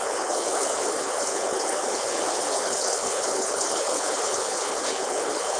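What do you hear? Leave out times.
Breadcrumb-coated lauki koftas deep-frying in hot oil in a pan: a steady, even sizzle.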